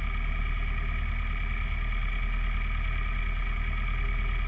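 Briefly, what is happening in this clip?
A few faint clicks.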